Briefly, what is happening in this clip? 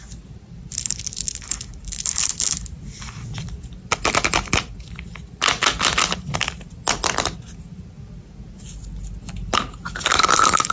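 Plastic candy tubes and a gum bottle handled and opened, with caps clicking and small coated chocolate candies and gum pellets rattling out into a hand.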